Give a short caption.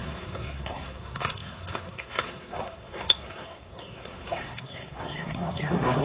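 Chickens clucking in short calls, over small clicks and smacks of people eating with their hands.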